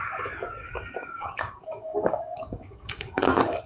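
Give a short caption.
Close-miked chewing and wet mouth sounds of a man eating paneer paratha with paneer masala by hand.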